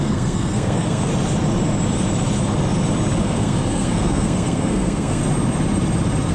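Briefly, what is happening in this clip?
Helicopter hovering close by: a steady, loud rotor and engine noise with a thin, high whine held over it.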